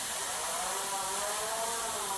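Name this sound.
hiss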